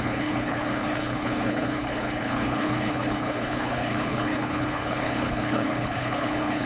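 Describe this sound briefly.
Steady rushing of hurricane storm-surge water and wind outside, with a steady low hum underneath.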